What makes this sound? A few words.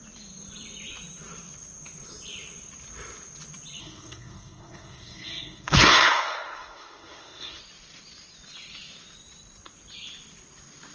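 rifle shot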